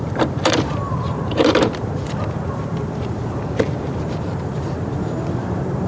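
Two sharp clacks about a second apart, then a few faint clicks, from hands handling the Bluetooth speaker mounted on an electric unicycle's handle.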